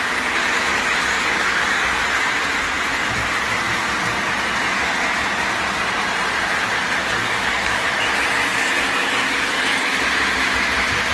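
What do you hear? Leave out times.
Lionel/MTH O gauge model freight train running around three-rail track: a steady whirr of metal wheels rolling on the rails and the locomotive's motor.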